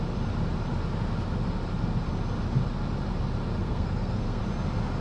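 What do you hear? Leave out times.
Automatic car wash heard from inside the car.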